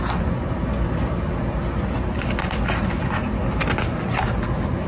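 A page of a hardcover picture book being turned: a few short, soft paper flicks and rustles, about two and a half seconds in and again around four seconds.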